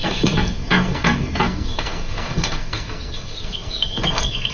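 Hand-handling noises of plastic tubing and steel wire being worked into place: scattered light clicks and rustles. In the second half there is also a faint, high, wavering tone.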